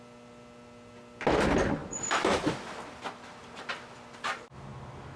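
A wooden door banged open: two loud bangs about a second apart, then a few lighter knocks.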